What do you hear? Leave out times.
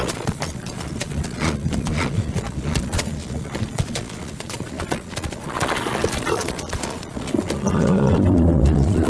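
A horse's hooves clopping on the ground.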